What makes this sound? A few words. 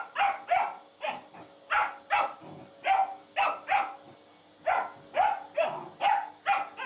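vacuum cleaner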